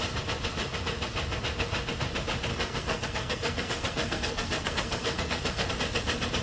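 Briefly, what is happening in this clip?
Steam locomotive working steadily, a rapid unbroken run of exhaust beats that grows gradually louder as it approaches.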